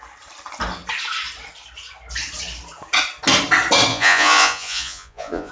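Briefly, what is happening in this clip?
Spiced liquid stock pouring and splashing from a pan into a rice cooker's metal inner pot onto soaked rice.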